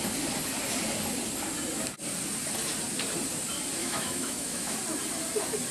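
Steady, hissing ambience of a garment-factory sewing room, many sewing machines running at once, with faint, indistinct voices. The sound drops out briefly a little over one and a half seconds in.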